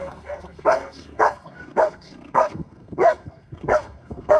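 Belgian Malinois barking repeatedly in excitement for a ball toy held above it: about seven sharp barks, evenly spaced, a little under two a second.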